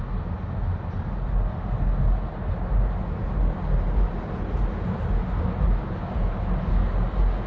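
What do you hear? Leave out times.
Steady road and engine rumble of a car driving, heard from inside the cabin, with a deep low rumble and no breaks.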